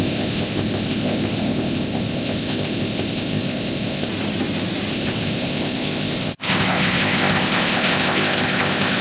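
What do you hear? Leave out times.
Combine harvester running while cutting beans.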